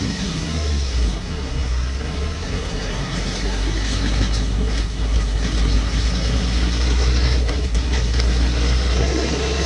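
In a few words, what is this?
truck engine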